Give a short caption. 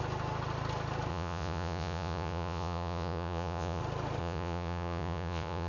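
Farmall 140 tractor's four-cylinder gasoline engine running steadily, heard loud and close from the seat just behind its upright muffler and exhaust stack as the tractor moves along the corn rows.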